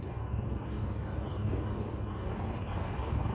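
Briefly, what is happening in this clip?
A formation of military helicopters flying over, their rotors beating over the engine noise.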